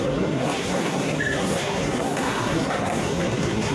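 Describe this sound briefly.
Rotor aluminium die-casting machine running.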